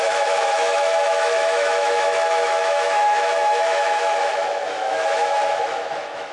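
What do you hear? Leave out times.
Steam locomotive whistle blowing a long, loud blast of several notes together, broken only by two brief dips, as the train pulls away.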